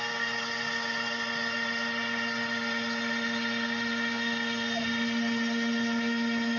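Trim router serving as a CNC spindle, running with a steady whine while a quarter-inch upcut bit cuts a shallow 1/16-inch pass through MDF. The whine grows slightly louder about four and a half seconds in.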